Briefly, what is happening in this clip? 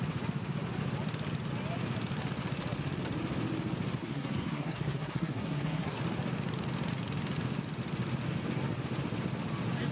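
Small petrol go-kart engines running steadily as the karts drive around the track.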